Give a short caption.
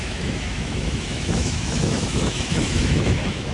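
Wind buffeting the phone's microphone over a steady hiss of rain and car tyres on a wet, flooded road.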